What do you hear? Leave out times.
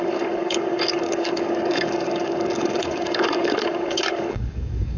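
Small metallic clicks and taps of a screwdriver and loose metal parts as the screws are backed out of an electric fan motor's aluminium bearing bracket and the rotor is worked loose from the stator.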